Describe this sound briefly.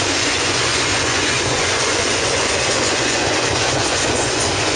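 Intermodal freight train's container cars rolling past close by, with a steady rush of wheel and rail noise.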